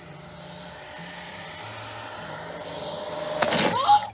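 Radio-controlled model jet whining steadily on a low pass, growing louder, then crashing a little under four seconds in: the whine cuts off in a sudden loud crash of impact, followed by a second knock about half a second later.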